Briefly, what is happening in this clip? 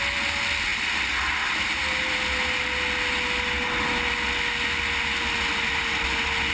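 Heavy wind rush on a motorcycle-mounted camera at road speed, with the engine note of a 2008 Honda CBR600RR's inline-four cruising underneath, its pitch rising and falling slowly.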